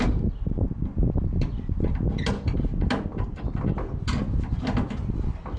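A hand screwdriver working a fastener in a loose diamond-plate metal step panel: irregular metallic clicks and knocks as the plate shifts under the tool.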